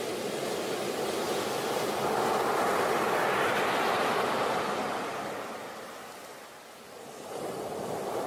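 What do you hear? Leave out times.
Ocean surf breaking on a beach.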